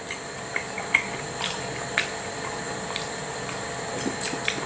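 Mushrooms sizzling in a frying pan: a steady hiss with scattered small crackles and clicks.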